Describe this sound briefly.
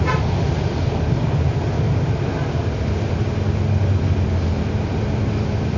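NABI 40-foot transit bus with a Cummins ISL9 diesel engine, running steadily.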